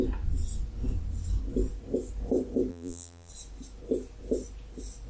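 A dry-erase marker writing on a whiteboard: about a dozen short, irregular squeaky strokes as the characters of a matrix are written.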